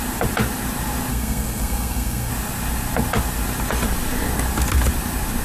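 Four quiet computer mouse clicks spread over a few seconds, some heard as a quick double tick of button press and release, over faint room hum.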